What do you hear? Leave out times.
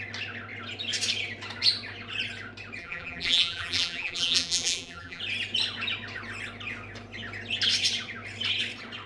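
Several budgerigars chattering, a dense, unbroken stream of short chirping calls.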